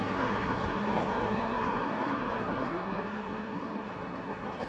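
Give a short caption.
Road traffic passing.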